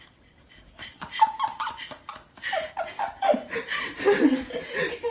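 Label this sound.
laughter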